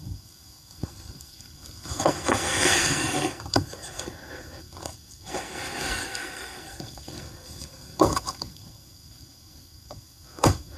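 Plastic trim pry tool scraping and clicking around a clipped-in dashboard defroster vent as it is worked loose from the soft dash pad. Short stretches of scraping and rubbing are broken by a few sharp clicks.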